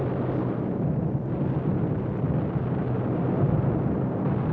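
Soundtrack rumble of a wartime bombing raid: a steady, dense low rumble with no distinct separate blasts, cutting off abruptly at the end.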